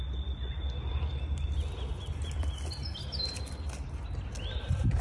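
Footsteps crunching on dry gum leaves and twigs, with birds calling in thin high whistles. A low rumble of wind on the phone's microphone runs underneath, with a louder buffet about five seconds in.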